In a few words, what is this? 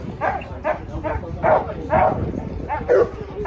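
dog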